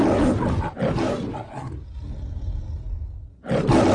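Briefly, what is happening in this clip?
Loud roaring sound in two surges.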